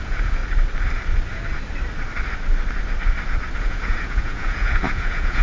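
Steady low rumble of wind and movement on a GoPro strapped to a walking dog's head, with a hissing sound that rises and falls over and over, like the dog panting.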